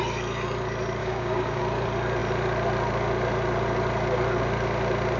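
Honda EU3200i inverter generator's GX130 fuel-injected single-cylinder engine running at a steady, even speed, a constant low hum.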